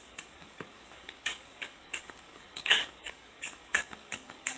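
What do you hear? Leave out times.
Blue tortoiseshell kitten eating raw ground chicken and a chicken wing.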